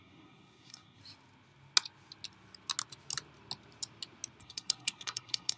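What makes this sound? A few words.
computer keyboard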